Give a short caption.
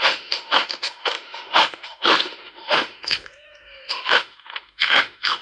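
A person biting and chewing hard-frozen ice chunks coated in matcha powder.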